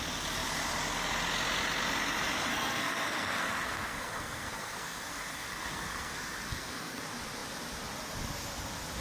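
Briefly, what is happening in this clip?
A motor vehicle passing on the road.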